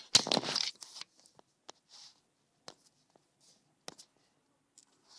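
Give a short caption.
Handling noise from a phone being picked up and moved: rustling and scraping right on its microphone, with a few thumps and clicks.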